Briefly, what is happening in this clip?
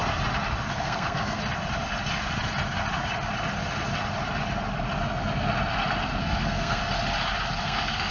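John Deere 9400 combine running under load while harvesting corn: a steady drone of the diesel engine and threshing machinery.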